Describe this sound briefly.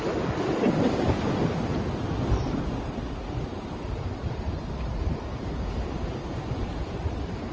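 Ocean surf breaking and washing over a rocky shore in a steady rush.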